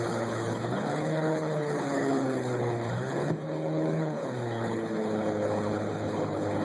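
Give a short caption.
Outboard motor of a small aluminium boat running at a steady cruising speed, its pitch creeping up.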